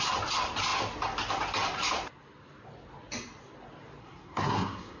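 Kitchen utensils clinking and scraping against a bowl in a quick run of short clatters for about two seconds. The sound then drops away suddenly to quiet, with one louder knock near the end.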